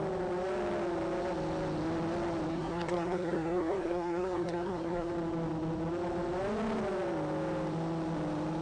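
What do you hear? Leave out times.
Cobra 2206 brushless motors and 5-inch props of a 250-size FPV racing quadcopter whining in flight, heard from the onboard camera.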